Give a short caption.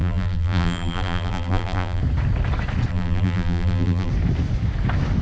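Mountain bike riding fast down a rocky dirt trail: heavy wind rush on the microphone over a constant clatter and rattle of tyres, chain and suspension on gravel and rocks. Several times a brief high-pitched squeal cuts in, the disc brakes squealing as the rider brakes.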